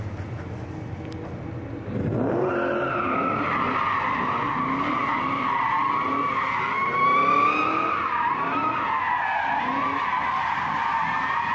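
Tyres squealing continuously as an Infiniti G35 sedan drifts in circles, its V6 revving up and down beneath the squeal. The squeal starts about two seconds in, wavers in pitch, peaks just before the end and then dies away.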